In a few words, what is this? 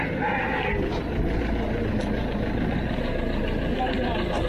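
rooster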